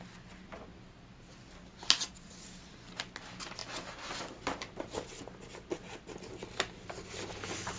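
Paper and cardboard handling as a vinyl record is slid out of its album jacket and paper inner sleeve: faint rustling and sliding with scattered light clicks, the sharpest about two seconds in, and a soft sliding hiss near the end as the disc comes out of the sleeve.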